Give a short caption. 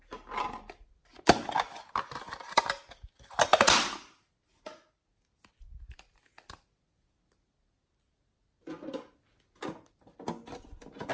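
Fingers pressing into and working slime in a glass tray: crackly, sticky squishing in three spells, with a few sharp clicks between them.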